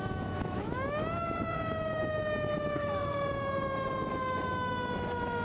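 Fire engine siren sounding over the rumble of the moving truck. Its tone slowly winds down, is wound back up quickly about half a second in, then slowly winds down again.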